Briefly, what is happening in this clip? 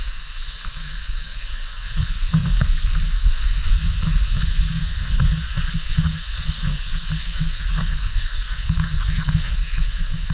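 Wind buffeting the microphone in gusts: a rough, uneven low rumble over a steady outdoor hiss with scattered small ticks.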